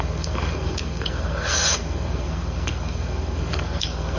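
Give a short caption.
Close mouth sounds of a person eating shredded mango salad by hand.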